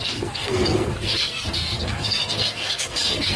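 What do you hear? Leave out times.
A flock of zebra finches calling, many short chirps and beeps overlapping, with wing flutters as birds fly between perches.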